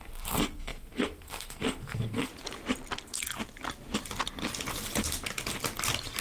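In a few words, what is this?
chewing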